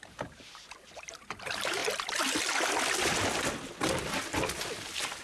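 A gaffed halibut thrashing and splashing at the surface beside the boat, the loud splashing starting about one and a half seconds in. A couple of sharp knocks follow as the fish is hauled up over the gunwale.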